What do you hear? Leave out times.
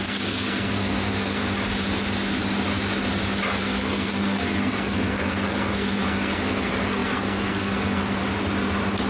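Karela (bitter gourd) with onions and tomatoes frying in a pot with a steady hiss, and a wooden spatula stirring with a few light scrapes and clicks. A steady low hum runs underneath.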